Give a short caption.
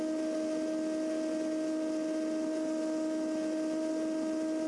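Cessna 172N in steady cruise flight, heard from a camera mounted outside under the wing: an unchanging drone of engine, propeller and rushing airflow, with a strong constant whistle-like tone running through it.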